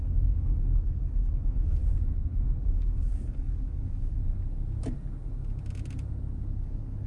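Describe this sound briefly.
Low, steady rumble of a car being driven slowly, the road and engine noise heard from the moving car.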